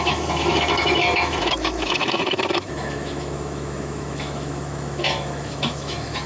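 Metal clicking and rattling of a wrench and bolts on a motorcycle's engine guard and footpeg mount for about three seconds. It then stops suddenly, leaving a faint steady hum with a couple of light clicks.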